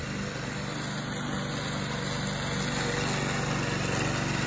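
Walk-behind lawn mower's small engine running steadily while the mower is pushed across long grass, getting a little louder about three seconds in.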